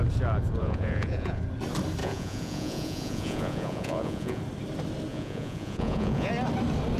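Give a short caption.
Engine of an open-sided ranch vehicle running as it drives along.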